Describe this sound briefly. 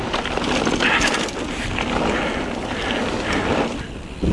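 Mountain bike riding fast down a dirt and gravel trail: a steady rumble of tyres on the ground, broken by frequent short knocks and rattles over bumps, with wind buffeting the microphone.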